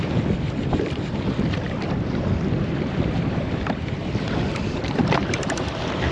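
Wind buffeting the microphone over choppy sea slapping against a drifting jet ski's hull, a steady rush with scattered small splashes. A quick run of sharp knocks comes about five seconds in.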